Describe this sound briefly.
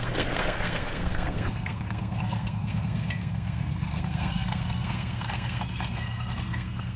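A boat's outboard motor running steadily under way.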